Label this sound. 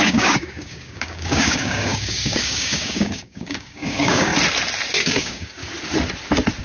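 cardboard box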